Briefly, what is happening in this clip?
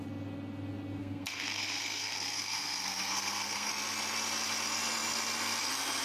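Hand angle grinder running through an SCR dimmer speed controller.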